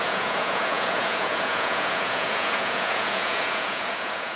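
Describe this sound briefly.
Boeing 747-400D's four General Electric CF6-80C2 turbofan engines at takeoff thrust as the jet climbs out.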